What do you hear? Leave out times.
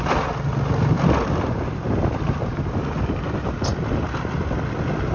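Wind buffeting the microphone: a steady, uneven rushing noise, heaviest in the low range.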